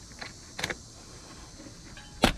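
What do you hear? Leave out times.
Hose clamp pliers working a spring-band hose clamp on a rubber upper radiator hose.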